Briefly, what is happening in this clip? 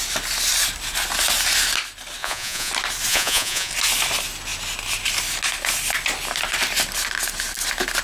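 A sheet of white paper rustling and crinkling as hands fold it into a paper airplane and press the creases flat, in a steady string of short, sharp crackles.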